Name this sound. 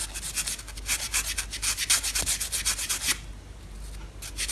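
sandpaper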